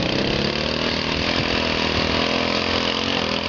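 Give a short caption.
Small engine of a homemade two-wheel-drive ATV on big low-pressure tyres working under load as it churns through mud and shallow water, with water splashing.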